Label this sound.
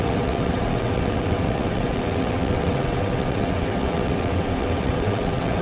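jet engine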